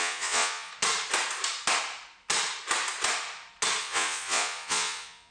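BoomCo Halo Needler toy blaster being worked and dry-fired over and over: a rapid, uneven run of about sixteen sharp plastic clacks in five seconds, stopping about a second before the end. The blaster is not firing properly, which the owner suspects means he has broken it.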